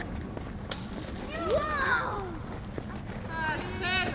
Broadwalk at Czerwionka-Leszczyny, Polska - (59) BI Kids playing with snow
Binaural recording of kids playing with snow on their way to church.
Sony PCM-D100, Soundman OKM